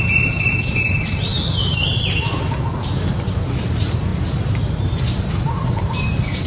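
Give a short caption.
Insects chirping outdoors.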